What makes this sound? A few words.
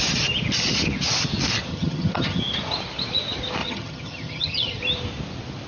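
spray paint can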